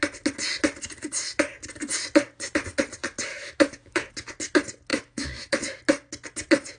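A woman beatboxing with her lips held wide apart by a dental cheek retractor: a fast, steady run of mouth clicks, pops and hissing hi-hat strokes. With her lips held open she can't make a proper kick drum.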